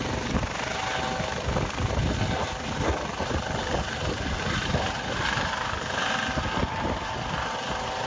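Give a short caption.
A US Coast Guard MH-65 Dolphin helicopter's turbines and rotor run loudly as it lifts off and climbs away, a steady turbine whine over a noisy rotor rumble.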